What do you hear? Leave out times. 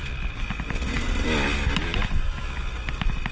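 KTM enduro motorcycle engine revving hard, its pitch rising and falling again and again as the rider accelerates and backs off. Frequent knocks and rattles from the bike as it crosses rocky ground.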